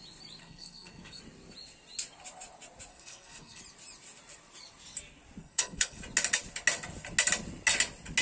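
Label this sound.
spanner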